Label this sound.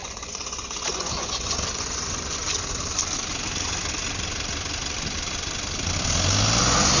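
tractor engine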